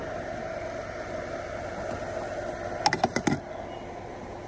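A steady mechanical hum, and about three seconds in a quick run of sharp clicks and clunks from a van's side-door latch and handle being worked.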